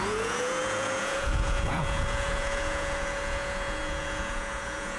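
Handheld UV mattress vacuum cleaner switched on. Its motor spins up with a rising whine over the first second, then runs steadily with a high whine and rushing air.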